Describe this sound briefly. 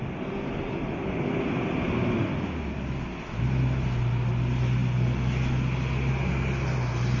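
Off-road SUV engine, a Mitsubishi Pajero, labouring through deep mud ruts, its revs rising and falling as it comes closer.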